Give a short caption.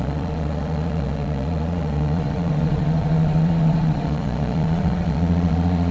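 An old bus's engine idling steadily just after a start-up while it builds air pressure.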